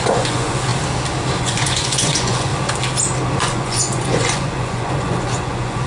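Small irregular clicks, scrapes and rustles of a thin plastic nursery pot flexing and a root-bound Ficus umbellata's packed root ball and soil being worked loose from it, over a faint steady hum.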